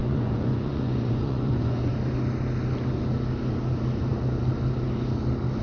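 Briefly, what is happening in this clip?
Boat motor running steadily with a low, even hum, as the boat moves to a new spot.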